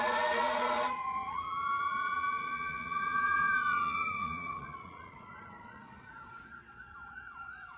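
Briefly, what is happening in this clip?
Fire apparatus sirens as the trucks pull away.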